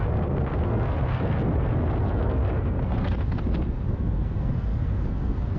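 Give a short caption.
Strong wind buffeting on the microphone of an action camera mounted on a moving car's roof, with road noise underneath. The sound is steady and loud.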